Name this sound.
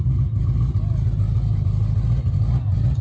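car engine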